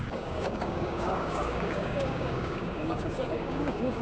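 Steady road-vehicle rumble and traffic noise with indistinct voices.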